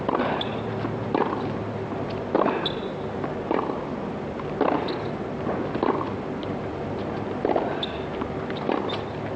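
Tennis ball struck back and forth by racquets in a hard-hitting baseline rally, a sharp pock roughly every second and a bit, about eight strokes in all.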